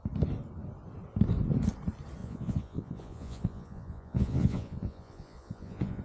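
Irregular thumps, knocks and rustling of gear being handled close to the microphone, with three heavier bursts.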